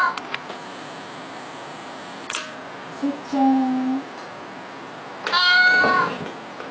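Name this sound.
cat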